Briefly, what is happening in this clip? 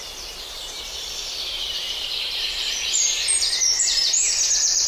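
Natural birdsong ambience: birds chirping.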